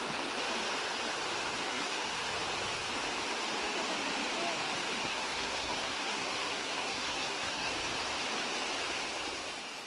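Steady rushing of a small rocky stream cascading over boulders, fading out near the end.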